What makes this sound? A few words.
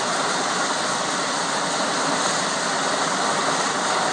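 helicopter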